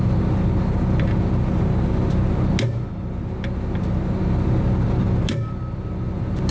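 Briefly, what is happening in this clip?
Case IH 8230 combine's diesel engine running steadily at a standstill.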